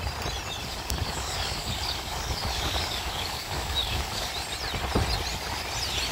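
Many small birds chirping and twittering in quick, overlapping calls, over a low wind rumble.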